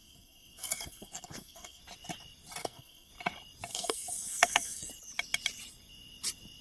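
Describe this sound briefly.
A steady high chirring of night insects such as crickets.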